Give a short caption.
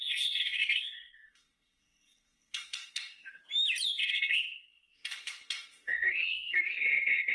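White-rumped shama singing loudly: rapid, varied whistled phrases in short bursts with brief pauses between them.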